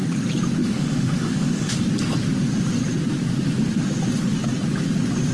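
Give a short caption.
Outdoor background: a steady low rumble.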